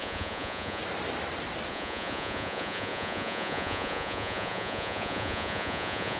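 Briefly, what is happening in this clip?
Heavy rain pouring down steadily, streaming off a roof edge and drumming on the ground and a parked car.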